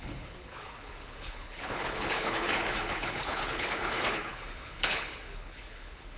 Art Center, Kaohsiung City - Construction Exhibition
Construction Exhibition
Sony PCM D50+ Soundman OKM II